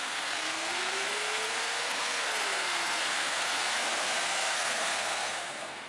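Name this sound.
fountain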